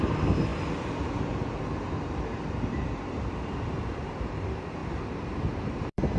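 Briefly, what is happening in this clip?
Southeastern Class 375 Electrostar electric train moving along the platform and pulling away, its wheels and running gear rumbling.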